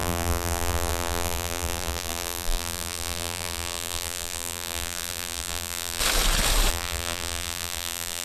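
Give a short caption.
Food sizzling in a frying pan over an open wood campfire, with small crackles from the burning wood.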